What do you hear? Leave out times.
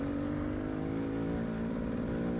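Dirt bike engine revving under changing throttle, its pitch climbing several times and dropping back.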